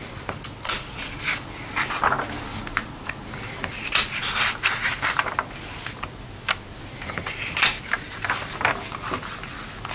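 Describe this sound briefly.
Pages of a comic book being flipped and handled: paper rustling and swishing in short bursts, with crisp clicks as pages snap over.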